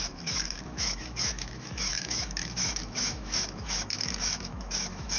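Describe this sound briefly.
Aerosol spray-paint can.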